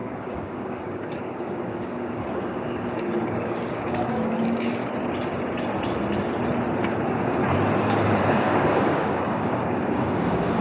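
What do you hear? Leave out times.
Road vehicle noise, engine and tyres, growing steadily louder as a vehicle draws near.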